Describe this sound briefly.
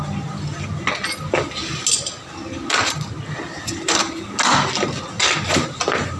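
A series of sharp clicks and light knocks, about eight of them at uneven intervals, with no voice.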